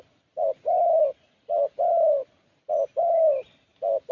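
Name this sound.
dove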